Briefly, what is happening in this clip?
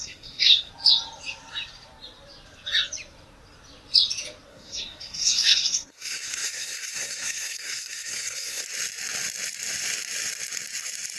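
Stick-welding arc crackling and hissing steadily as a flux-coated electrode runs a bead on steel plate.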